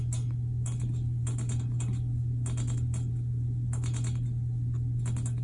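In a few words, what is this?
guinea pig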